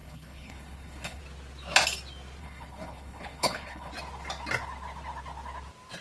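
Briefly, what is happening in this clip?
Small electric motor of a geared mechanism humming steadily.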